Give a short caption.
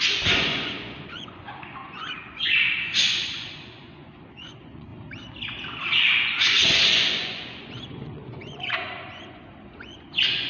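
Budgerigar chicks chirping.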